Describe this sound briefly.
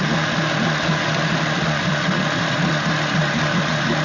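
Mercury two-stroke outboard motor running steadily in a water test barrel.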